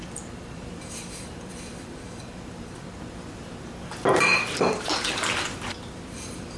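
A small ceramic bowl knocks sharply twice against the rim of a large glazed terracotta mixing bowl about halfway through, followed by a few lighter clinks as an egg is tipped into the batter.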